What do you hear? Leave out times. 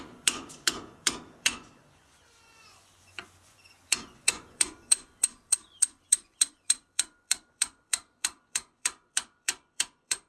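Hammer striking a steel punch to drive a rusted pin out of a chain hoist's arm: a handful of sharp blows.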